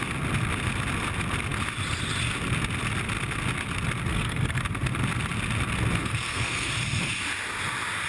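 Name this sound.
wind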